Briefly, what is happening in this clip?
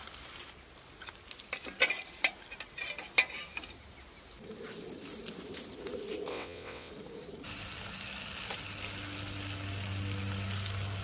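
Light clinks and taps of metal utensils on steel camp plates, with a few bird chirps.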